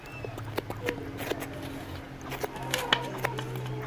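Wet clicks and smacks of a man licking and sucking curry off his fingers and chewing, with a low steady hum underneath.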